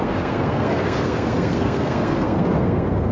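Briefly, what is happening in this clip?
Thunderstorm with heavy rain and continuous deep thunder rumble.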